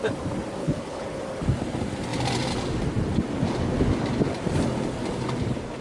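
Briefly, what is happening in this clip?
Strong wind of about 30 knots buffeting the microphone over choppy sea, with a faint, steady whistle of the wind running underneath.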